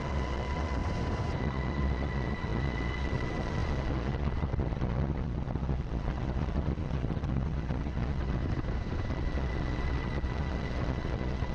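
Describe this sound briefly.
UH-60 Black Hawk helicopter running.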